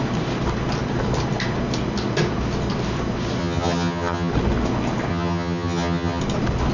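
Scattered sharp clicks from a computer mouse and keyboard, a few a second at most, over a steady low hum of room and equipment noise.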